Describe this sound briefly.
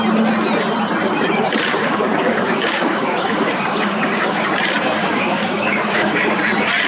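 A beaver gnawing on a plant root it has pulled from the lake bed, with short sharp crunches at irregular intervals. Ducks quack in the background.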